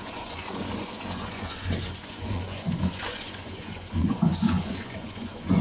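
Cut turnip pieces tipped into a pot of frying masala and stirred in with a wooden spoon: a steady hiss of the pot cooking, with irregular knocks and scrapes of the spoon in the second half.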